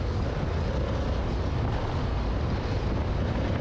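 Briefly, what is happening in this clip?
Honda Africa Twin adventure motorcycle's engine running at a steady cruise along a dirt track, with wind noise on the microphone.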